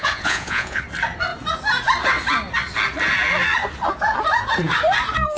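Husky whining and yelping in a rapid run of short, wavering high cries, ending in a longer falling whine near the end.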